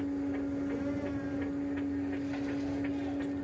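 Tuna seiner's engine and deck machinery running with a steady, loud hum, with light scattered knocks from the deck work.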